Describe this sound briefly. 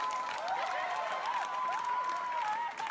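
Audience applauding and cheering, with long wavering calls and hoots carried over dense clapping.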